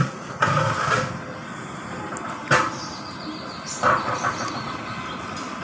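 Long-handled metal ladle scraping and knocking against the inside of a large metal cooking pot as thick khichuri is stirred, with a single sharp clank near the middle.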